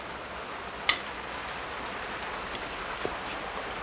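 Pouring rain, heard as a steady, even hiss, with one sharp click about a second in.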